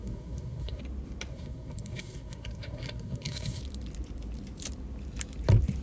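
A person drinking from a plastic bottle: small clicks and swallowing sounds, with a brief hiss a little past the middle. Near the end comes a single loud, sharp thump, the loudest sound here.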